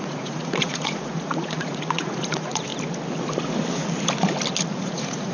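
Small, irregular water splashes and drips as a small hooked stocked trout is played and brought in at the surface.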